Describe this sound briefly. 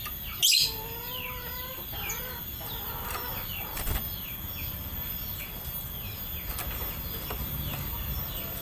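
Domestic canary giving short, sharp chirps now and then, a few in a quick run of three or four, with chickens clucking faintly in the background.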